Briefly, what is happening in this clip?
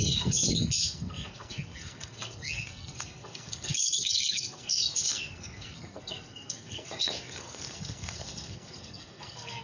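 Small caged birds, budgerigars and finches, chirping and fluttering their wings.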